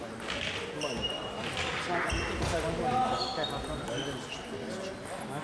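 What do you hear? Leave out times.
Indistinct voices echoing in a large sports hall, with scattered sharp clicks and high pings of table tennis balls bouncing on tables and bats.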